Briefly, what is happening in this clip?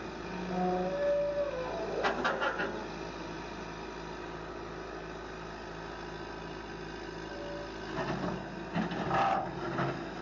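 John Deere 610C Turbo backhoe loader's turbocharged diesel engine running, growing steadily louder as the machine comes closer.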